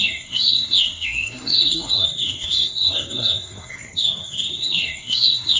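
Birdsong background track: short falling chirps that repeat in the same pattern about every three seconds, over a steady high, pulsing tone.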